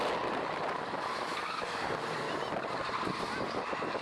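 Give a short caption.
Several race cars' engines revving as they lap and pass close by on a short oval track, the engine note rising and falling.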